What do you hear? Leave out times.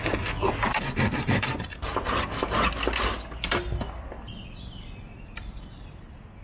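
Silky folding hand saw cutting through a dead wooden pole.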